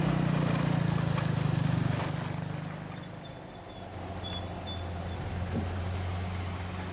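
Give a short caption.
Heavy vehicle engines running close by in slow road traffic.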